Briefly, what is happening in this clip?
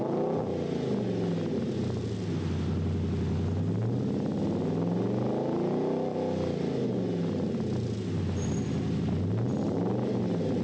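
2009 Dodge Charger SRT8's 6.1-litre Hemi V8 through a newly fitted ZOOMERS aftermarket muffler.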